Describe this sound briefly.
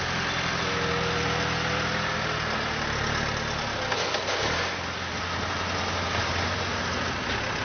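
Farm tractor's diesel engine running under load as it works its front loader, its pitch rising and falling with the revs.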